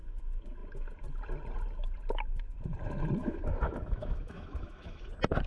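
Underwater recording of shallow water, heard as a heavy low rumble with bubbling as a submerged swimmer breathes out near the camera. A few sharp pops stand out, the loudest about five and a half seconds in.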